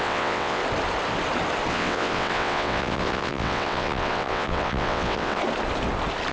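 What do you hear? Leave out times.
Creek water rushing through a riffle around a kayak, easing a little as the water calms.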